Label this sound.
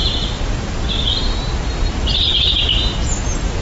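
songbird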